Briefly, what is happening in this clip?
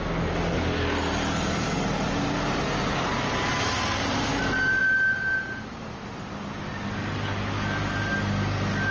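Heavy road traffic with buses passing close by: diesel engines running and tyre noise swelling and fading as each goes past.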